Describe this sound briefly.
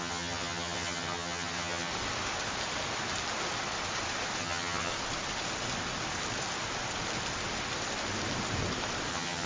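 Steady rain falling on hard city surfaces, an even hiss.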